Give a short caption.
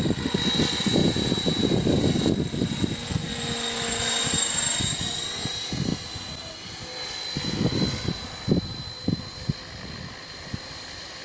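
KDS Innova 550 flybarless RC helicopter with KBDD main blades in flight: a steady high-pitched whine from the drivetrain over the rush of the rotor blades.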